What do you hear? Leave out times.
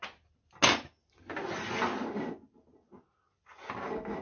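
Metal hand tools (diagonal cutters, a die handle, a hex die, a file) and an oil bottle being set down and slid across a tabletop.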